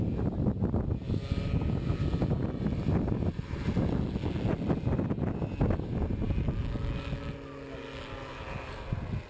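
Powered paraglider's motor and propeller droning steadily in the distance, largely covered by gusty wind noise on the microphone that eases in the last few seconds.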